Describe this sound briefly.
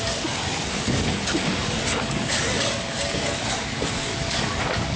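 Concrete mixer pump running steadily as concrete is pumped out through the delivery hose. A few irregular sharp knocks sound over it.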